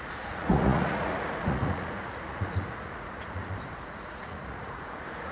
Ponte della Becca (PV), Italy - Under the bridge
The sound of passing cars recorded close to one of the bridge pillars .
Linarolo, Province of Pavia, Italy, 21 October 2012